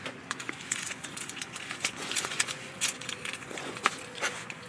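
Crunchy snack being bitten and chewed close to the microphone: irregular crisp crunches and crackles.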